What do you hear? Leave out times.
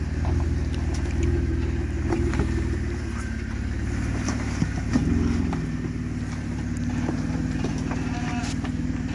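Jeep engine crawling at low speed over rock, its revs swelling and easing again and again. There are occasional knocks and scrapes.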